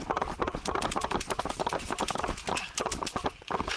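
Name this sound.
paintball gun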